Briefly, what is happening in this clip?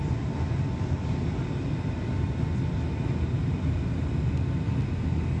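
Steady cabin noise of a jet airliner on final approach, heard from inside the cabin: a constant low rumble of engines and rushing air, with a faint steady tone above it.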